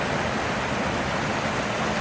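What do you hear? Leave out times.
Steady rushing noise.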